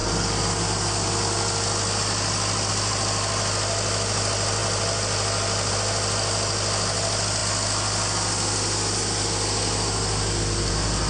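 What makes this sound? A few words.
diesel engine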